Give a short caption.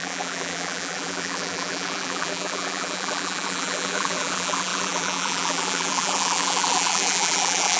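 Double slat roll forming machine running, its forming rollers and drive giving a steady mechanical din.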